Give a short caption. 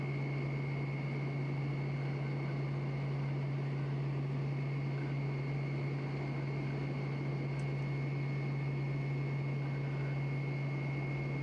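Steady in-flight cabin noise of a Tupolev Tu-134B-3 airliner, its rear-mounted Soloviev D-30 turbofans running steadily: a deep hum under a rush of engine and airflow noise, with a thin, steady high-pitched whine.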